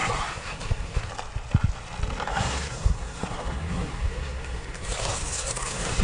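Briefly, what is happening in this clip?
Footsteps thudding unevenly on a muddy dirt track, over the low steady running of a Volkswagen car engine creeping along at low revs.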